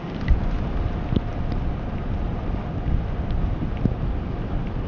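Gusty wind rushing over the microphone with rain, turning louder about half a second in, with a few sharp ticks.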